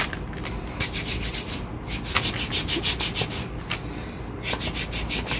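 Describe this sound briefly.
Hand briskly rubbing a paper hair-removal strip down onto waxed skin of the leg: quick, rhythmic rubbing strokes in several spells, with short pauses between.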